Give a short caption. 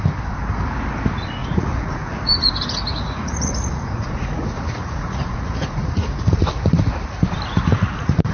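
A pony's hooves thudding on grass turf as it canters loose around the field.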